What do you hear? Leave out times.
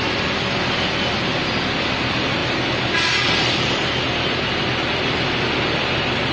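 Yutong Master coach's engine idling steadily under a constant rushing noise.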